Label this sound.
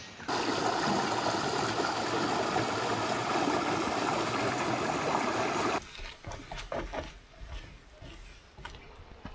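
running water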